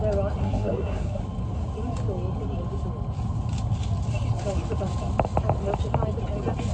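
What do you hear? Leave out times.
Steady low running rumble of an E5 series Shinkansen, heard inside the passenger cabin, with indistinct voices in the background.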